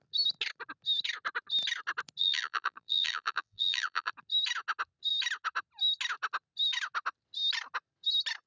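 Grey francolin giving its loud long call: a quick run of repeated phrases, about three every two seconds, each a high note falling into a cascade of lower notes. It stops near the end.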